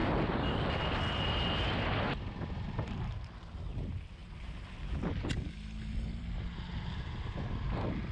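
Wind rushing over the microphone of a camera on a moving Hero Xpulse 200 motorcycle, with road noise underneath. The rush is stronger at first and eases off about two and a half seconds in.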